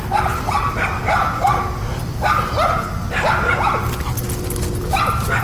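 A dog whining and yipping in short, rising cries that come in quick clusters. It is excited play-noise from a dog waiting for a tennis ball to be thrown in a game of fetch.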